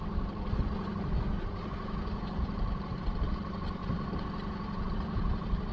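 Small fishing boat's engine idling steadily, a low hum with a steady higher whine above it.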